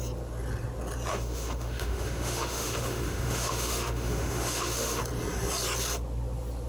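Waterman 32A fountain pen's 14k gold flexible nib scratching across paper in a run of quick looping strokes, which stop about five and a half seconds in.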